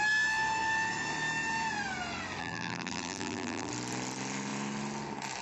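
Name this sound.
pickup truck engine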